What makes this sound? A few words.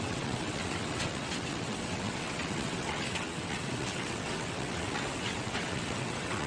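floodwater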